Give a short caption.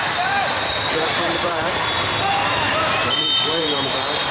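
Reverberant babble of many voices in a large indoor hall, with players calling out and occasional thuds of a volleyball being struck.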